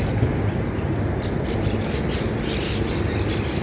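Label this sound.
traffic and birds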